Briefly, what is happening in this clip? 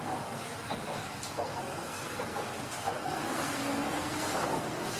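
The PS Waverley's triple-expansion paddle steamer engine running.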